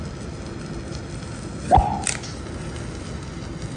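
Hydrogen gas from magnesium reacting with sulfuric acid igniting at the mouth of a glass graduated cylinder: a single sharp pop about halfway through, with a brief ring from the tube.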